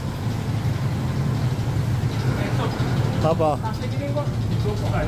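A steady low mechanical hum, like a machine or engine running, with brief voices over it.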